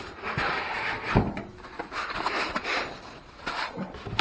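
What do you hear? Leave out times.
Packing being handled: a plastic-wrapped power inverter and its foam packing lifted and pulled out of a cardboard box, with rustling and scraping and a few knocks.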